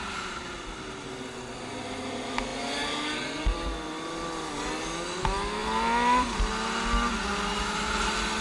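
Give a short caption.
Motorcycle engine running hard, its pitch dropping and climbing again and again as the rider slows and accelerates through the gears, with a police siren wailing and yelping over it and wind rumbling on the microphone.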